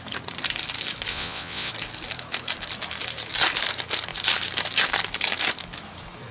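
Foil Yu-Gi-Oh! booster pack wrapper crinkling as it is handled and torn open by hand, a dense crackling that stops near the end.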